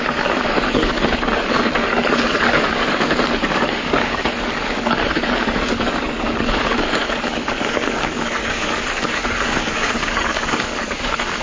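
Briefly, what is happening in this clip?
Mountain bike rolling over a loose, rocky trail: tyres crunching on gravel and rock, with many small knocks and clatters from the bike.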